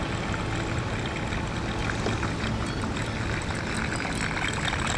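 Surface lure gurgling and spluttering across the water as it is reeled in toward the kayak, over a steady hiss; the splashy sound grows louder about four and a half seconds in as the lure comes close.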